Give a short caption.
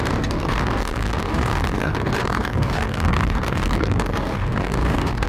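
Unpowered soapbox cart speeding downhill: steady wind rushing over the onboard microphone and the rolling noise of its wheels on asphalt, with frequent small knocks and rattles as it runs over bumps.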